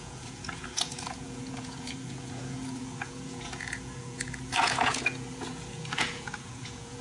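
Yamaha R6 tail-section wiring connectors being pulled apart and handled by hand: scattered small plastic clicks and snaps, with a cluster about four and a half seconds in and a single sharp snap a little after. A faint steady hum runs underneath.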